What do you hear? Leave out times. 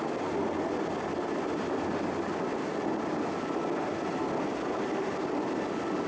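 Steady, loud roar of the Bellagio fountain's many water jets spraying up and crashing back onto the lake.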